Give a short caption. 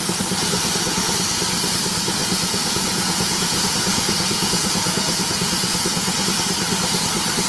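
Baker Uniflow steam traction engine working hard on the belt against a Prony brake, its exhaust beating in a rapid, even rhythm with a steady hiss of steam.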